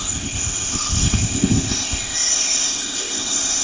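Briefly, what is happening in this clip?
Hand-held rotary tool (Dremel-type) spinning a small cutting disc against a brass strip: a steady high whine with a hiss of metal being cut.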